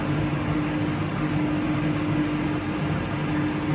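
Beko 5 kg front-loading washing machine running on its spin program as it works up to speed: a steady motor running noise with a constant low tone. With the drum bearings newly replaced, the earlier grinding hum of the worn bearings is gone and only the motor is heard.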